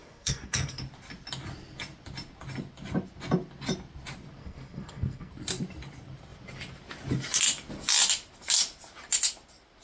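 Small metal tools and parts clicking and clinking as they are handled on a wooden workbench. A run of louder clicks and knocks comes near the end, as the cordless drill is picked up with an Allen key set in its chuck.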